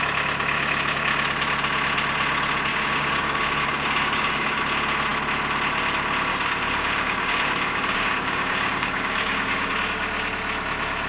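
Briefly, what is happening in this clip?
1983 VW Golf Mk1 1.6-litre diesel engine cold-starting, heard from inside the cabin.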